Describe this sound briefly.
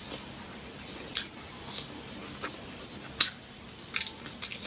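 Close-up eating sounds: scattered soft chewing clicks.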